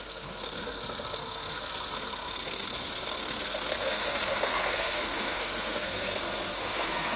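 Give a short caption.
Live-steam garden-railway model locomotive hauling coaches.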